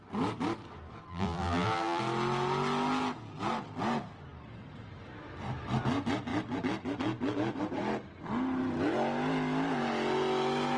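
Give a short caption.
Monster truck engine revving hard in repeated runs, its pitch climbing as the throttle opens and dropping away as it lifts, with short lulls between runs.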